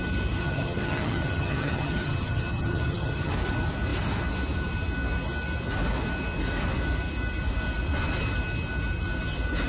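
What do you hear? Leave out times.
Freight train of autorack cars rolling steadily past at a grade crossing: a continuous rumble and rattle of steel wheels on the rails.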